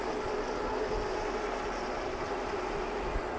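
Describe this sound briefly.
Super73 electric bike riding on pavement: the hub motor gives a steady whine that sinks slightly in pitch, over tyre hum and wind buffeting the microphone.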